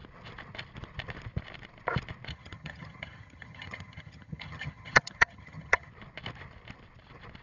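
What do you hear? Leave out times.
Mountain bike rolling fast over a dirt singletrack: a steady rush of tyre and riding noise with frequent rattles and clacks from the bike over bumps.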